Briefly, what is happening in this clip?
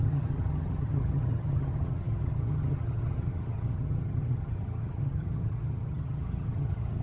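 An engine running steadily at low revs: a deep, continuous hum that throbs unevenly.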